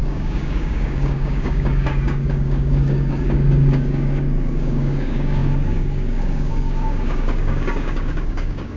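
Aerial fireworks shells bursting in quick succession, heard as a continuous rolling rumble broken by sharp cracks, over a steady low hum.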